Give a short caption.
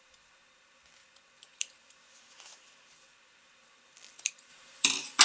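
Small scissors snipping the stitches that hold a lining inside a felted beret, unpicking it.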